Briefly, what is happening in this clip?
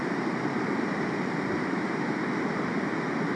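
Steady rushing of water pouring over a dam spillway, an even noise with no breaks.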